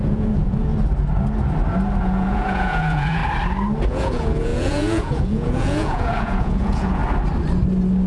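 Tuned 500 bhp Nissan Skyline drift car heard from inside the cabin: the engine runs hard, its pitch rising and falling as the throttle is worked, while the tyres squeal in wavering howls, strongest through the middle of the drift.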